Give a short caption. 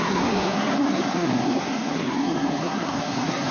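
Police motorcycle siren wailing.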